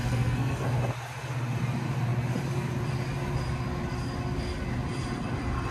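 Metra commuter train's bilevel passenger cars passing close by at speed: a steady rumble of steel wheels on the rails with a strong low hum, dipping briefly about a second in.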